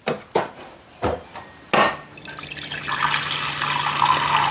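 A few light knocks of a stainless steel saucepan being handled at a sink, then a sharp click about two seconds in and rainwater runs from a tap into the saucepan, filling it, over the steady hum of a small electric pump.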